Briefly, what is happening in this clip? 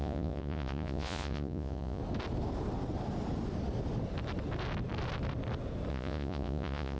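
Wind buffeting the microphone of a camera moving along a road: a loud, steady low rumble.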